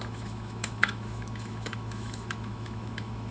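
Small plastic clicks and taps as hands press the pieces of an electric scooter's plastic front fender together over the wheel, the loudest pair of clicks about a second in, over a steady low hum.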